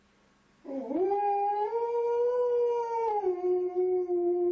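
Alaskan Malamute howling: one long howl starting about a second in, sliding quickly up in pitch, holding steady, then dropping a step lower near the middle and holding again.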